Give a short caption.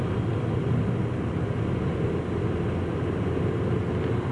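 Steady road and engine noise inside a moving car's cabin: an even low rumble of tyres on the road with the engine's hum beneath it.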